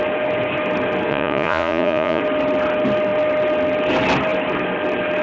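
Canister vacuum cleaner running with a steady hum and whine. A couple of brief, sharper sounds break over it about one and a half and four seconds in.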